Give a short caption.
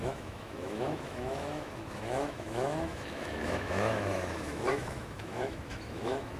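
Several stock car engines revving, their pitch rising and falling in quick repeated blips as the cars move off, with a few sharp knocks in between.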